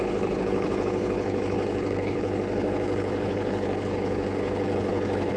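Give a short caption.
Boat engine running steadily at an even pace, with a constant low hum.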